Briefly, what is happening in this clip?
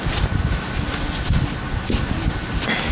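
Handling noises: scattered soft knocks and low thuds.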